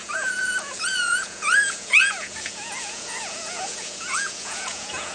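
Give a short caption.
Newborn boxer puppies squeaking and whimpering as they nurse, many short high squeals overlapping one another.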